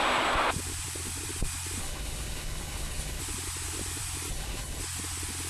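Steady low drone of a Cirrus SR20's engine and propeller, heard from inside the cockpit at a moderate approach power setting of about 52%. A radio hiss cuts off under half a second in.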